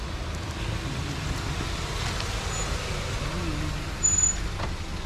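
A car drives slowly up and pulls to a stop close by, with a steady low rumble.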